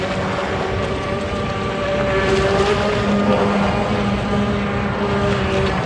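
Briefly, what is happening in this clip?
Proboat StealthWake 23-inch deep-V RC boat's brushed electric motor whining steadily at speed on a 2S LiPo, with the rushing hiss of spray as the hull cuts through the water.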